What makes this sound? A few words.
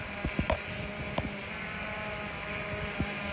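drone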